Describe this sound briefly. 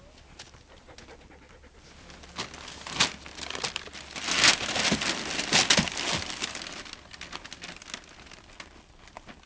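A collie in labour panting.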